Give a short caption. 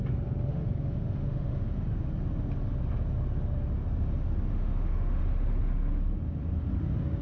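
Caterpillar 312B hydraulic excavator digging: its diesel engine runs steadily under load with a steady whine over it, broken by several sharp clanks.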